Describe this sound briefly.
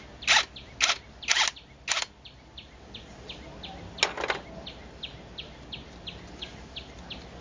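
Repair-work knocks.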